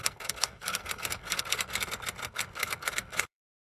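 A quick, uneven run of sharp clicks, about six or seven a second, like keys being typed, that cuts off suddenly about three and a half seconds in.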